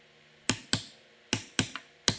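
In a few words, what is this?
transmission parts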